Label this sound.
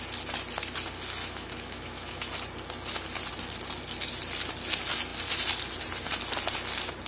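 plastic wrap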